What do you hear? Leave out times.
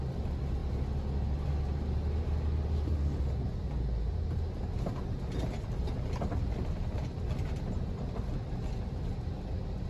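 Car driving on a rough, snow-rutted road: a steady low rumble of engine and tyres, with a few knocks as the car jolts over the ruts.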